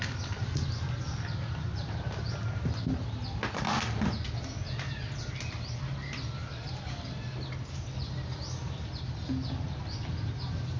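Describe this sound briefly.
Small birds chirping off and on over a low steady hum.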